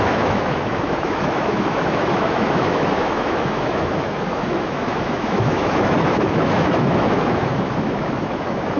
sound of the waves
Zoom H2n MS+XY